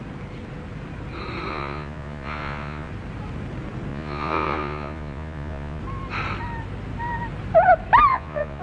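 Several soft, breathy, wordless vocal sounds in a row. Near the end comes a quick run of short, squeaky cries that rise and fall in pitch, the loudest part.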